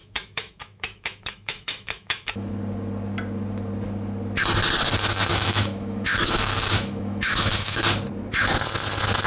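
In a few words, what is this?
welder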